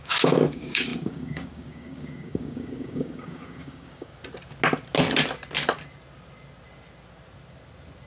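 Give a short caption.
Small plastic and metal Beyblade parts handled and set down on a wooden desktop: scattered clicks, taps and knocks, with plastic wrapping rustling.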